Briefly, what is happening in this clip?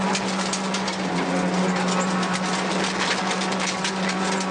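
Rally car engine at high revs, heard from inside the cockpit, with gravel and small stones crackling and pinging against the underside as it drives a loose gravel stage.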